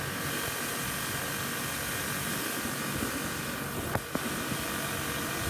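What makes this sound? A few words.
pressure washer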